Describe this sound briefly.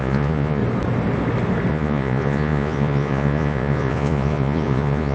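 Car ferry's diesel engine running under way with a steady low drone, over the wash of water along its hull.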